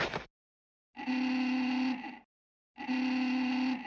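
Two identical blasts of a steady, horn-like tone, each about a second and a quarter long, with a short gap between them. Before them, the tail of a loud sweep falling in pitch cuts off about half a second in.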